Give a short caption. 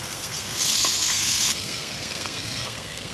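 T-bone steak sizzling in hot oil in a cast-iron skillet over a wood fire, with butter foaming around it as it is basted.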